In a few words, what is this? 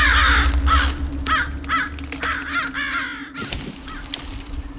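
crow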